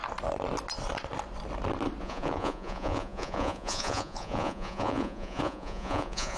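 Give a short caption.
Close-miked biting and chewing of frozen jelly: a dense, continuous run of sharp crunches and crackles.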